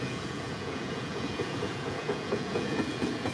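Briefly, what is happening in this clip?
Intermodal double-stack freight cars rolling past close by: a steady rolling rumble of steel wheels on rail.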